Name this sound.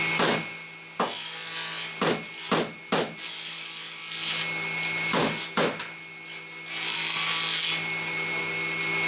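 table saw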